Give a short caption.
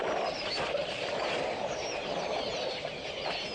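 Small birds chirping and twittering over a steady noisy background, with scattered clicks.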